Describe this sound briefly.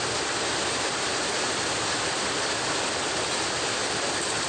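Steady rush of a waterfall and the rocky stream below it.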